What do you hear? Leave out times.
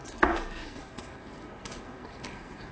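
People chewing and biting into cheeseburgers while eating fast.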